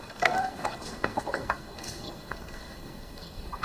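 Chickens clucking, with a louder squawk about half a second in and another short call near the end.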